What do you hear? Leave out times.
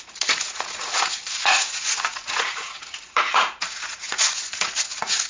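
Packing wrap and cardboard rustling and crinkling as a keyboard and mouse are unpacked from their box, with scattered light clicks and knocks.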